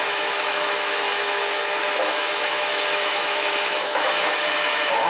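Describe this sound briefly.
Marker rubbing across a whiteboard as diagrams and a formula are written, over a steady hiss.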